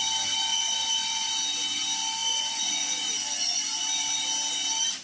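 Bosch GSB 120-LI cordless drill/driver running at steady speed with a high whine as a thin bit drills into a concrete block. It cuts off suddenly near the end.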